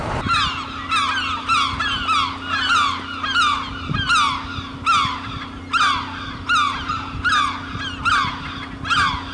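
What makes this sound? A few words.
goose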